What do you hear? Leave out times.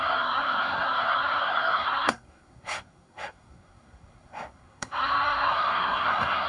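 Cobra 135XLR CB radio hissing with receiver static from its speaker.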